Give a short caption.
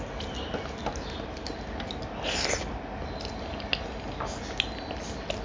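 A person chewing food close to the microphone.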